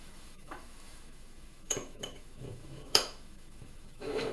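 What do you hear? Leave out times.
Handling noise from 3D-printed microscope tube parts and an eyepiece: light clicks and knocks as the eyepiece is fitted into the tube and the assembly is set down on a wooden table.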